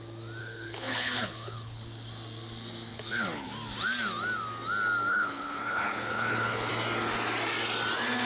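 Electric motor and propeller of a radio-controlled Sbach 342 aerobatic model plane whining, its pitch rising and falling with the throttle. The pitch holds steady for a few seconds midway while the plane hovers nose-up on its propeller, then steps up briefly and falls again.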